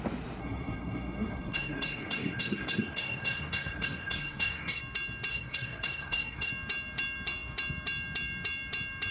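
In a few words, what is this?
passenger train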